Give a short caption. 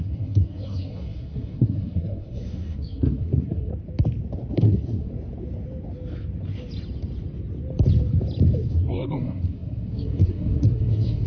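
A football being kicked and saved during goalkeeper diving drills: a string of sharp thuds from the ball being struck, hitting gloves and the keeper landing on the turf.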